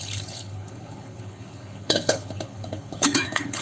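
Thin ground masala paste pouring from a steel plate into a pot of crab curry, a soft, even splashing, followed by a steel ladle clinking against the metal pot about two seconds in and again, with a brief ringing, near the end.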